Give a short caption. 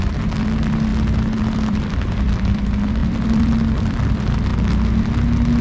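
Heavy freezing rain falling steadily, a dense even hiss of drops.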